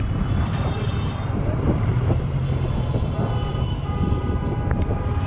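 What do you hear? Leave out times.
Busy city street traffic heard from a moving motorcycle, with a steady low engine rumble.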